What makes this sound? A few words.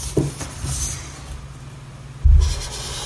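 marker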